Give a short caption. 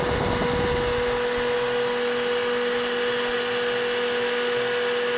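CNC router spindle running steadily with a high whine while it carves a 3D relief into wood.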